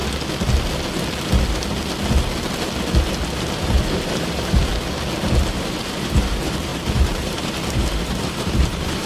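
Steady rain falling on glass, an even hiss with soft low thumps recurring a little more than once a second.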